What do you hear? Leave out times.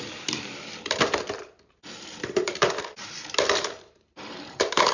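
Toy cars dropping one after another off a wooden slide into a bucket piled with other toy cars.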